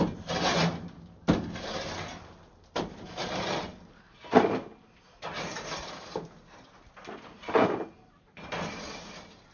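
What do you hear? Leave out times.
Flat shovel scraping dried chicken droppings and feathers across a metal-mesh coop floor and tipping them into a plastic tub.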